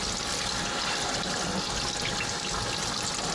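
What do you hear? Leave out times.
Kitchen faucet running steadily into a stainless steel sink while pieces of raw cusk fillet are rinsed by hand under the stream.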